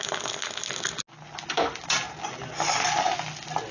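Eggs sizzling and crackling as they fry in hot oil in a wok. After a sudden break the sizzling goes on more softly, with a few metal clinks of a utensil against the pan.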